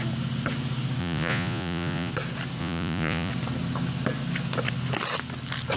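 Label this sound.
basketball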